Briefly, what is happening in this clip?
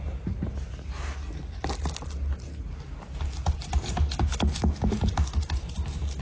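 Hands handling and pressing raw ground-meat burger patties on a wooden cutting board and steel tray: scattered soft slaps, taps and knocks.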